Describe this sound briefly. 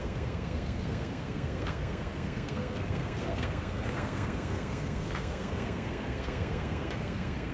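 Steady wind buffeting the microphone over the wash of lake waves, with a few faint ticks scattered through.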